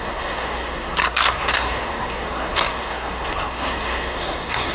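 Sharp camera-shutter clicks: a quick run of three about a second in, then one single click and a close pair near the end, over a faint hiss.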